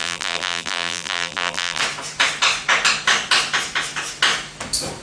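Chalk writing on a blackboard: a quick run of sharp taps and strokes, about three a second, as characters are written, thinning out near the end.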